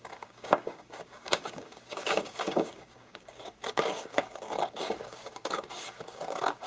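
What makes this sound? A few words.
scissors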